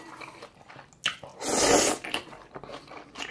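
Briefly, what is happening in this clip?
Close-miked eating of spicy buckwheat noodles.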